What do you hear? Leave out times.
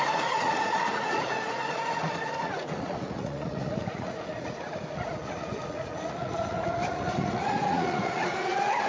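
Twin brushless electric motors of an RC catamaran speedboat running at speed.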